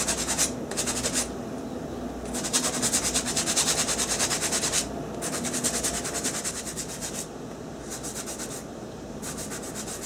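A 220-grit sanding block rubbed quickly back and forth over a small dried handmade pendant, about six strokes a second, in several runs with short pauses between; the longest runs fall in the middle.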